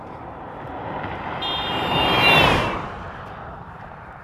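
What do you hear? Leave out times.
A motor vehicle passing on the road.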